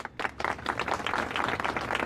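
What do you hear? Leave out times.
Silence.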